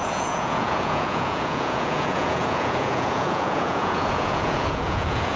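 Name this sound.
siren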